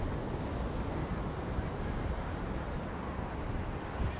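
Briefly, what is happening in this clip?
Ocean surf washing onto a sandy beach, mixed with wind rumbling on the microphone: a steady rushing noise.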